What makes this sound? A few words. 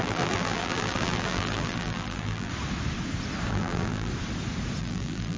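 ocean waves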